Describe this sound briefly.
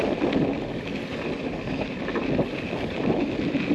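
An off-road vehicle running over a rough dirt trail, heard from on board: a steady, uneven running noise with occasional knocks and rattles, and wind buffeting the microphone.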